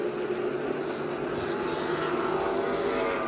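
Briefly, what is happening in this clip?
Several short-track race cars' engines running as the field laps the oval.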